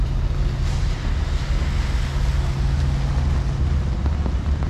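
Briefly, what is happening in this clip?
Steady rain on a city street with the low, continuous hum and rumble of road traffic underneath; an engine hum comes and goes.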